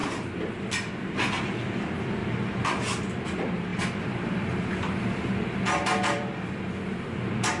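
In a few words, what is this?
spatula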